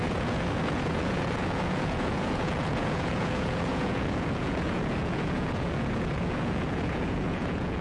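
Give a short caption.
Cabin roar of an Audi RS3 at very high speed in top gear: its turbocharged five-cylinder engine at high revs under dense wind and road noise.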